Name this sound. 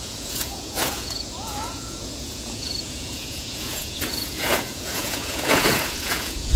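bean picking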